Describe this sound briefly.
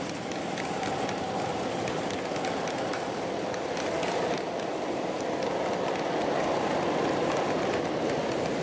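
1-inch-scale ride-on F7 diesel locomotive running past with a steady hum and a steady high tone.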